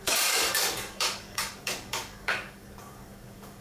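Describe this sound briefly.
Hellraiser M CO2 BB pistol, a Makarov replica with full blowback, firing four sharp shots at uneven intervals. Each shot has a short ringing tail.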